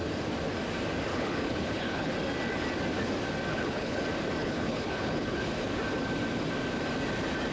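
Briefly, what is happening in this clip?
Intermodal freight cars rolling past at steady speed, a continuous rumble and clatter of steel wheels on rail.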